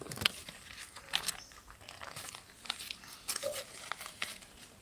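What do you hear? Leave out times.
A sheet of lined notebook paper being folded and creased by hand, rustling and crackling in irregular bursts of short crinkles.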